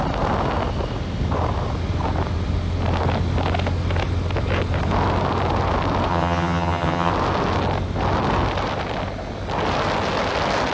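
Wind buffeting the microphone of a moving motorcycle, over the steady hum of its engine, easing briefly near the end.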